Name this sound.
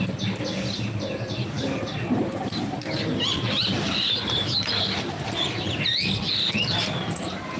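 bird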